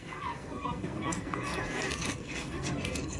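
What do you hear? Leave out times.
A dog eating: a steady run of small chewing clicks and smacks.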